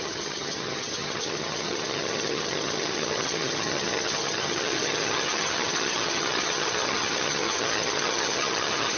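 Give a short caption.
Air jet hissing through a small 3D-printed axial turbine.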